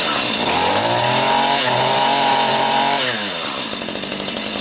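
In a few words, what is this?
string trimmer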